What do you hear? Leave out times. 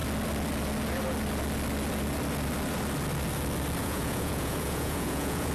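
Tecnam P92 ultralight's engine and propeller heard from inside the cockpit in cruise: a loud, steady drone.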